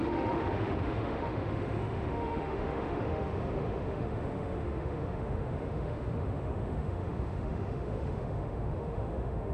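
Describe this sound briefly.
Jet airliner on landing approach passing low overhead.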